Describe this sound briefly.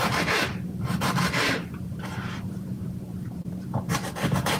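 Kitchen knife cutting eggplant into smaller pieces on a wooden cutting board: runs of quick strokes.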